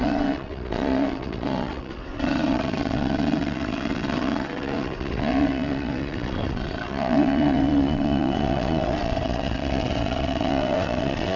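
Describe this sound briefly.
GPX dirt bike engine being ridden along rocky singletrack, revving up and down as the rider works the throttle through the gears.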